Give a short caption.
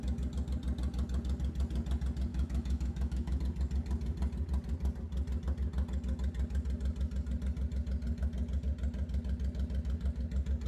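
Honda VTX1800's V-twin engine idling steadily through an aftermarket Cobra exhaust, with a deep, even pulse of firing strokes.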